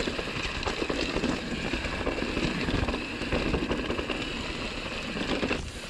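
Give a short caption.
Mountain bike riding fast down a rough dirt trail: tyres on dirt and roots and the bike rattling over bumps, with wind on the camera microphone.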